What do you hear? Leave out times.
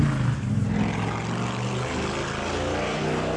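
An engine running loudly close by.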